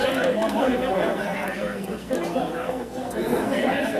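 Several people talking at once: indistinct chatter in a large room.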